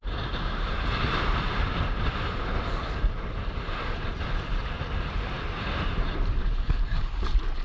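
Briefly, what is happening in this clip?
Wind buffeting the microphone on a stand-up paddleboard in a steady low rumble, while choppy waves slap and splash against the board with many short sharp hits.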